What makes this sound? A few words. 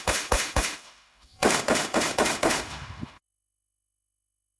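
pistol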